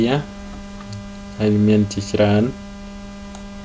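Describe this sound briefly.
Steady low electrical mains hum picked up by the recording microphone, with a voice speaking in three short spells over it.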